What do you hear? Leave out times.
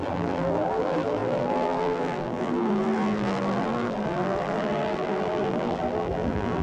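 Several stockcar engines racing around a dirt oval. Their pitch keeps rising and falling as the cars accelerate and lift around the track.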